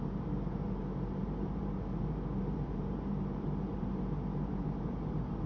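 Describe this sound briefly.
A steady low machine hum with an even hiss, unchanging throughout.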